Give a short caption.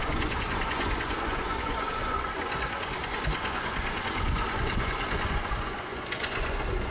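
Wooden pompong boat's engine running at low speed with a fast, even beat as the boat manoeuvres to park.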